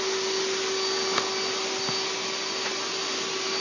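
An electric motor running steadily, with a constant hum and hiss. A couple of faint taps come about a second and a half and two seconds in.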